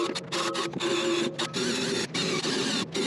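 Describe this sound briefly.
Cordless drill spinning a wire cup brush against old copper refrigerant tubing, cleaning it for brazing. It runs with a steady whir and a motor whine, cut by many brief dropouts as the brush skips or the trigger is let off.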